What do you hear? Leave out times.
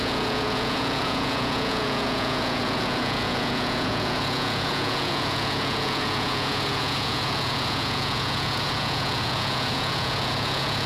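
ATV engines running under load as the quads plough through deep water, loud and steady, with water splashing.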